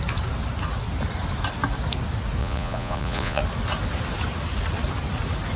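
Small wood fire crackling under a grill: faint, sparse, irregular ticks and pops.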